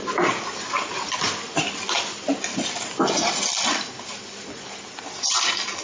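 Irregular light knocks and clicks with short scraping rustles, one burst of rustling a little past halfway and another near the end.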